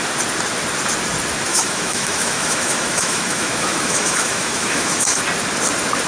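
Light rustling and small clicks of a folded card piece and tape being handled and pressed together by fingers, over a steady hiss. One sharper click about four and a half seconds in.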